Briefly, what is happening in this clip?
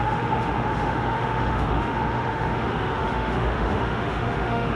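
AREX all-stop commuter train running, heard from on board: a steady rumble of wheels on rail.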